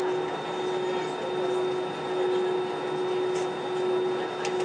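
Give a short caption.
Airbus A320 cabin noise on the ground.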